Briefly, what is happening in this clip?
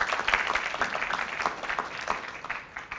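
Audience applauding.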